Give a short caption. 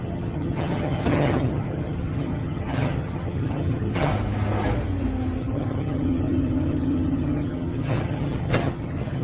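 Excavator's diesel engine running steadily with its hydraulics whining under load, as the grapple slams a heavy steel slab down onto a car body again and again.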